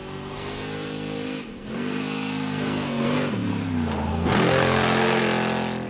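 Off-road trophy truck race engine revving hard as the truck passes. The pitch dips sharply about a second in, sinks over the following seconds, then jumps back up about four seconds in with a loud rushing noise, the loudest moment, before fading.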